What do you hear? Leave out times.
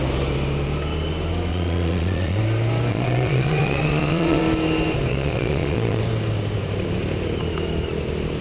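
Motorcycle engine revving up through the gears and easing off in traffic, its pitch climbing several times and dropping back, over steady wind rush.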